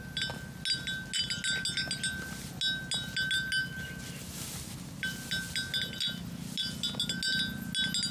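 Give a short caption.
A small bell on a grazing water buffalo clinking in quick, irregular runs as the animal works its head through the grass, with a few short pauses.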